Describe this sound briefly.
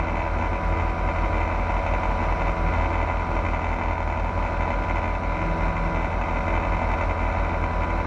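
Pipistrel Virus light aircraft's piston engine and propeller running with a steady drone.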